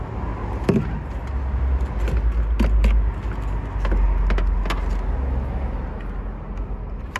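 Scattered sharp clicks and taps of a test probe and hands working at an engine-bay fuse box, a few seconds apart, over a steady low rumble.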